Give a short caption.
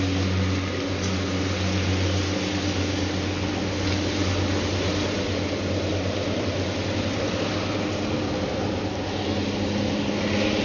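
Cessna 208 Caravan floatplane's PT6A turboprop engine and propeller at takeoff power, a steady low propeller drone during the takeoff run and climb-out.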